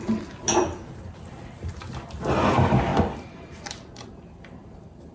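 Gloved hand working cornstarch into a soft, creamy batter in a large ceramic dish: squelching and scraping, with a couple of short knocks about half a second in and a louder scrape lasting about a second near the middle.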